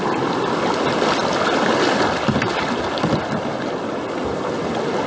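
Steady rush of a creek outflow running white over rocks into the sea, heard from a kayak sitting in its current.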